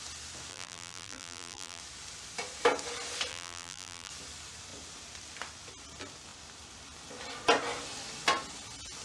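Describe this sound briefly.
Food sizzling steadily on a flat-top griddle, with a metal spatula scraping and clinking against the steel cooktop.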